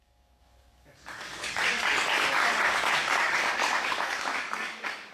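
Audience applauding. It starts about a second in, builds quickly to a full round of clapping and fades out near the end.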